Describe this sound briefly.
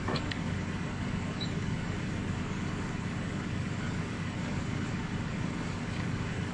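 Steady low electrical hum.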